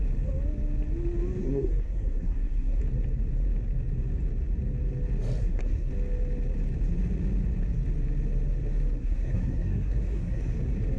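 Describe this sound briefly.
Steady in-cabin driving noise of a Suzuki S-Presso's small three-cylinder engine and its tyres on a wet road: a constant low rumble with a light hiss over it.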